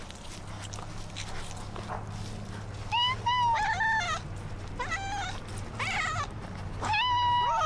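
Several hungry cats meowing for food: a string of short, rising meows one after another from about a third of the way in, two cats calling over each other near the end.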